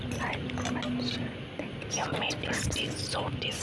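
Close-miked soft whispering and mouth sounds with many short, sharp clicks, from someone eating instant noodles with a fork.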